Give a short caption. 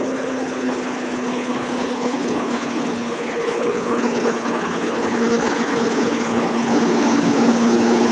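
Jet boat engine droning at a steady pitch and growing louder as it approaches.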